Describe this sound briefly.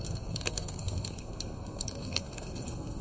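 Wood fire crackling in a fireplace, with frequent sharp pops and snaps at irregular moments over a steady low rumble of wind.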